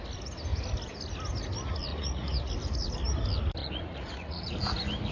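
Birds chirping: many short, high calls in quick succession over a low, steady rumble.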